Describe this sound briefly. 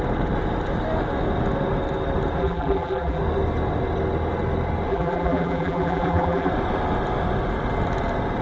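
Ural Retro sidecar motorcycle's flat-twin engine running steadily under way, with road and wind noise.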